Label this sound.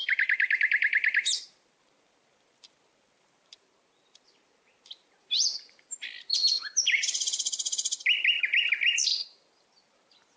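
bird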